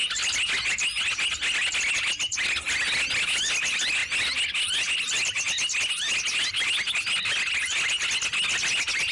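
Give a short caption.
Yellow-vented bulbuls (trucukan) chattering noisily: a loud, unbroken jumble of many overlapping high chirps from several birds at once. It is a lure call played to draw wild birds down.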